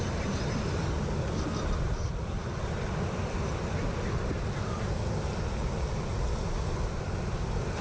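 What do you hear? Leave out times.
Bass boat running under way on its Mercury Pro XS four-stroke outboard, with heavy wind noise on the microphone.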